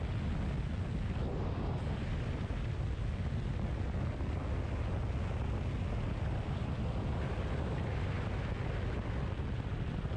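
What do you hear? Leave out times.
Steady, loud wind rumble buffeting the camera's microphone on a moving motorcycle, with engine and road noise mixed in and a few brief gusts.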